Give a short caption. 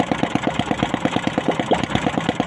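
Small boat engine running steadily at low speed, an even rapid beat with no change in pace.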